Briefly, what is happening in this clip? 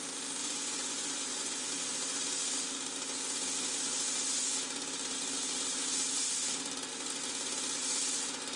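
Small gas turbine engine running.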